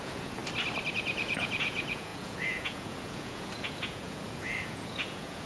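A songbird's rapid chattering trill of short high notes, about ten a second for a second and a half, followed by a few single short chirps spaced a second or two apart.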